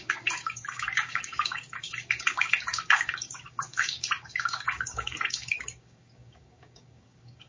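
Water splashing and running, with an uneven patter, that cuts off suddenly about six seconds in, leaving only a few faint clicks.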